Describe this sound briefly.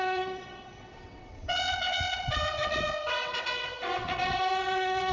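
Military brass, bugle-like, playing a sequence of long held notes that step between a few pitches.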